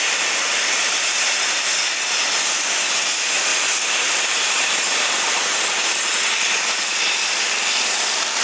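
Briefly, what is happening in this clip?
Steady jet-turbine hiss and whine of aircraft on an airport apron, even and unchanging throughout.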